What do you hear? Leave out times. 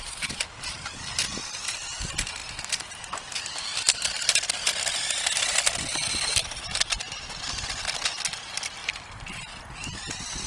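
Sharper Image Lean Machine remote-control toy motorcycle running, its small electric motor whining up and down in pitch as it speeds up and slows, with frequent sharp clicks and scrapes.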